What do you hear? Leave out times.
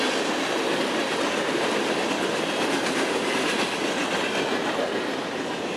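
Mixed freight train of boxcars, tank cars and hoppers rolling past, its steel wheels running steadily on the rails.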